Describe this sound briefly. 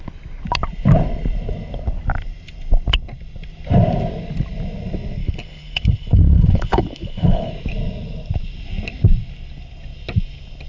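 Underwater sound picked up by a diver's camera: water noise with irregular knocks and clicks as gloved hands handle a giant rock scallop and push it into a mesh catch bag.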